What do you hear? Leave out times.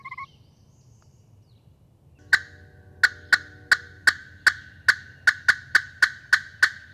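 Crow locator call blown by a turkey hunter in loud, evenly spaced caws: two short ones.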